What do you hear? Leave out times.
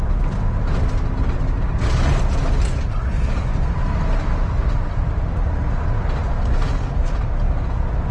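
Steady low rumble of a car driving along a city street, mostly road and engine noise, with a few brief louder hisses.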